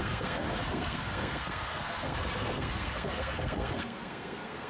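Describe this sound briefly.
Wind buffeting the microphone over the hiss of motorway traffic on a wet road.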